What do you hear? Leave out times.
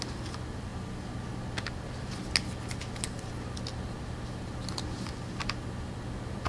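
Keys pressed one at a time in short, sharp clicks, in irregular clusters with pauses between, as numbers are keyed in to work out a calculation. A faint low hum runs underneath.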